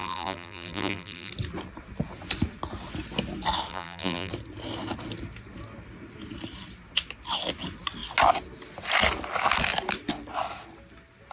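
Close-up crunching and chewing of soft, blender-crushed ice in the mouth: bursts of fine crackly crunches, densest and loudest about eight to ten seconds in, then a near-silent pause.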